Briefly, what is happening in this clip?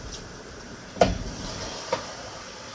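Pieces of meat and stock being tipped from a bowl into a pot of fried egusi soup, with a few knocks against the pot.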